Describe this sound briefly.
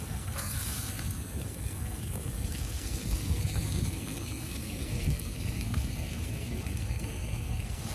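Water trickling and gurgling over stones in a small rock-lined garden stream, over a low rumble.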